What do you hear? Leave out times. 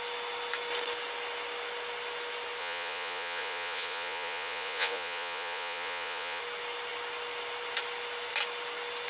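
Sparse small clicks and taps, about a dozen at irregular intervals, from hands handling small tools and parts on a tabletop, over a faint steady hum.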